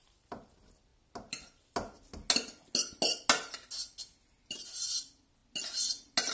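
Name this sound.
pots and utensils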